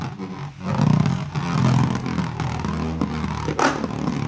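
Beyblade Burst spinning top whirring on the plastic floor of a Beyblade stadium, a steady, slightly wavering drone, with one sharp click near the end.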